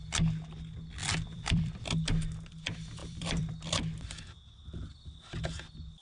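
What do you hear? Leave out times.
Metal clinks and knocks of a camp cooking pot and its lid being handled on a grill over a campfire.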